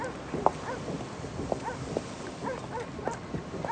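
Animal calls: many short yelping cries, several a second at varying pitches, overlapping one another.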